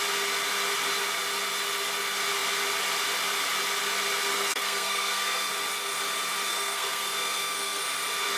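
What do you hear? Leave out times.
A belt edge sander starts up and runs steadily, with a constant hum and belt hiss, while small wooden parts are held against the sanding belt. Before it, a few short strokes of a hand tool on wood.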